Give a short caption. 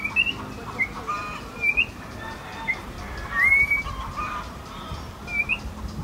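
A toche (oriole) calling in a tree.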